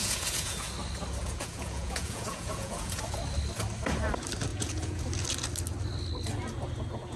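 Scattered light taps and clicks, with one sharp, loud knock about three and a half seconds in.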